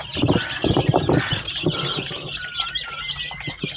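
A crowd of young chicks peeping continuously in high chirps. A few loud thumps come between about half a second and one and a half seconds in.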